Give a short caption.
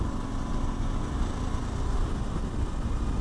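Suzuki V-Strom 1000 motorcycle cruising at highway speed: a steady low rush of wind noise mixed with the engine's drone, without change.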